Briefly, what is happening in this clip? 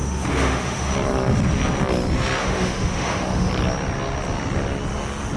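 Align T-Rex 600 radio-controlled helicopter flying overhead: a steady high whine that wavers in pitch.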